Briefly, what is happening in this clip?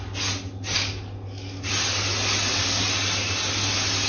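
Aerosol spray paint can spraying.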